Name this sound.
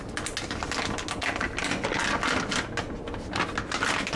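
mylar bag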